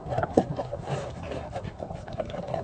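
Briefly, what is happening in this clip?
Great Pyrenees puppy eating dry kibble from a stainless steel bowl: faint, irregular crunching and chewing with many small clicks.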